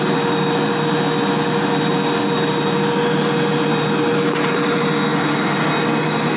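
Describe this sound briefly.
Flatbed tow truck's engine and hydraulic system running steadily, a constant hum with a high whine, while its tilted bed is used to unload a vehicle.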